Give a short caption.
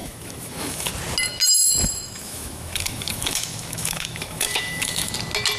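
Metal clinks and taps of steel bolts, nuts, washers and hand tools being handled against a steel-tube frame during assembly.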